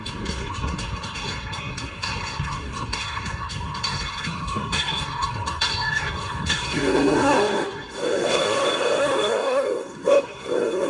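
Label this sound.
steam train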